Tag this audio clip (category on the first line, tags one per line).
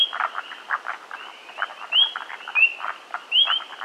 Soundscapes > Nature
croak
night
toads
whistle
nature
midnight
birds
frogs
pond
chirrup
chirps
marsh
swamp
calls
insects
wetlands